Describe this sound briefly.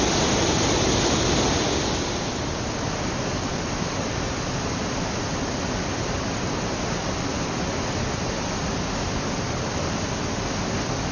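Brugent river in flood: fast, muddy floodwater rushing over and around rocks, a loud, steady rush of water.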